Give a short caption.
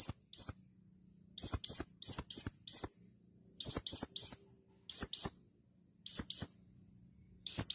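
Male blue-crowned hanging parrot (serindit) calling.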